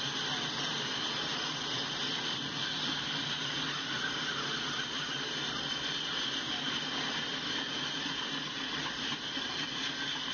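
Freight cars rolling past: steady noise of steel wheels on the rail with a steady high squeal, typical of wheel flanges squealing against the rail. Near the end, faint regular clicks of wheels over rail joints come in.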